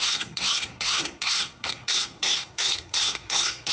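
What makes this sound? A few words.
filing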